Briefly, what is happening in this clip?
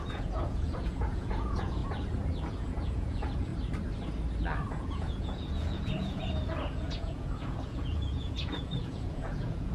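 Birds calling.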